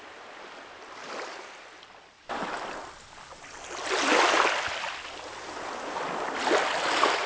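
Small sea waves washing onto a beach. A soft wash comes first, then after a sudden jump in level two louder washes of surf about two and a half seconds apart. The sound cuts off abruptly near the end.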